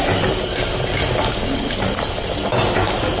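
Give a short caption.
Metal slotted spatula stirring kofta balls in thick gravy in a pan, with a few sharp clicks of the spatula against the pan.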